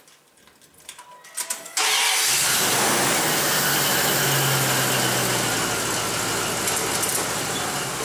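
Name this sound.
truck engine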